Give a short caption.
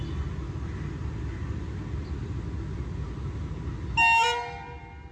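Pakistan Railways diesel locomotive idling with a steady low rumble.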